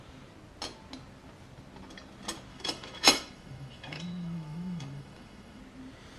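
Metal clicks and knocks of aluminium mill rails and bolts being handled and fitted together on a workbench. The clicks are scattered, with one sharp knock a little before the middle the loudest.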